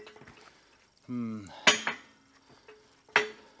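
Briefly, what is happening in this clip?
Steel pressing sleeve clanking against the hydraulic shop press frame as it is lifted off the pressed part and set aside.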